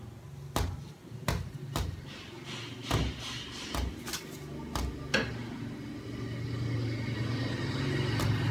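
Rooster striking at its own reflection in a mirror: a string of sharp, irregular taps of beak on glass, then a longer stretch of scuffling noise that grows louder.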